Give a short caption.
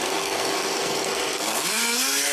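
Chainsaw cutting through a thick tree trunk.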